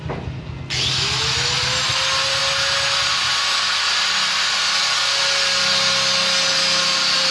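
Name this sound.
power tool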